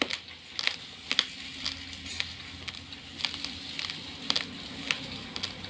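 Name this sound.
raw rice chewing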